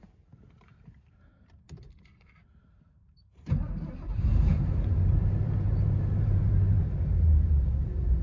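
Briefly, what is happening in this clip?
A few light knocks as the accelerator is pumped a couple of times on a cold engine.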